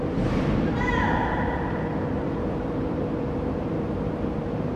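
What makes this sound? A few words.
shout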